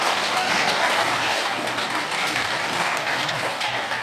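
A group of people clapping their hands in sustained applause, a dense, steady patter that eases off a little near the end.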